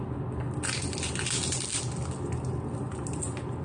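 A thick, hollow, double-walled homemade potato chip crackling crisply as it is crushed and broken apart by hand. The burst of crunching comes about a second in and lasts about a second, with a few faint crackles after it.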